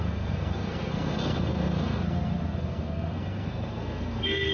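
Road traffic with a steady low engine rumble, and one short vehicle horn toot near the end.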